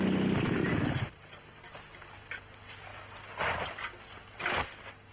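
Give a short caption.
Footsteps and rustling through dry brush and grass, with scattered short cracks of snapping twigs, over a faint steady high insect chirring.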